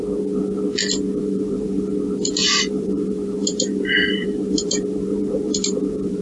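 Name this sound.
computer mouse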